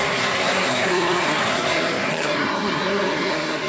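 Radio-controlled Gee Bee model airplane flying overhead, its motor and propeller giving a steady pitched drone whose pitch shifts slowly up and down as it flies.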